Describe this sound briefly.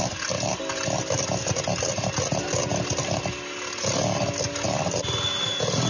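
Electric hand mixer running, its twin beaters churning a thick, crumbly mixture and knocking against a stainless steel bowl, giving an uneven, pulsing growl.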